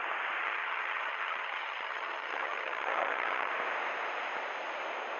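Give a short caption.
Surf breaking and washing over a dark gravel beach.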